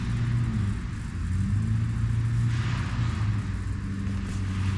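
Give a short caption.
A steady low motor hum.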